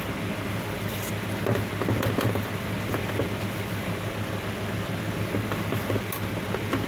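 Sharp knocks and clicks of a soldering iron and a soldered sea-glass figurine being handled on a metal work tray: a cluster of them about one and a half seconds in, a few softer ones after, and one more click later. A low steady hum underneath.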